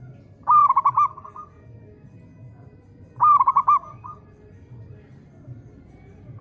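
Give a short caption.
Zebra dove (perkutut) cooing.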